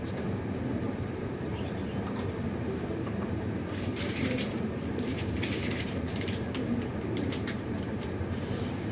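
Steady low rumble in a room, with a run of crackles and clicks about four to seven seconds in as a small plastic water bottle is handled and its cap twisted.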